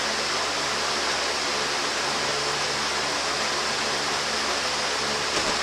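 Steady hiss with a faint low hum underneath, and one small click near the end.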